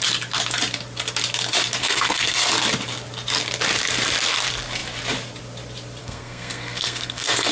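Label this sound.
card pack wrapper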